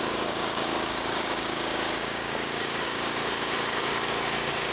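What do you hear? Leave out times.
Engine running steadily at constant speed, powering a hydraulic log splitter.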